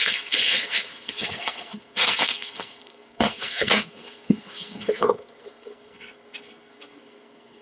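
Cardboard box being handled and set down on a tabletop: rustling and scraping with a few sharp knocks, stopping about halfway through.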